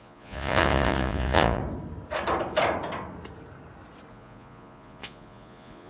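Steel grate-style trailer ramps sliding in their under-bed storage rack: a long metal-on-metal scrape, followed by a few clanks as they shift and settle.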